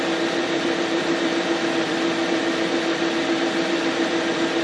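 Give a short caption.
Audi A6 4F TDI diesel engine running steadily at a raised speed of about 1,500 rpm while a forced emergency regeneration of the diesel particulate filter is active, giving an even hum with one constant tone.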